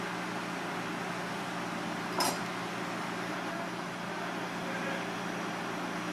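Steady mechanical hum and hiss in a kitchen, with one sharp clack about two seconds in as a kitchen knife is set down on the plastic cutting board.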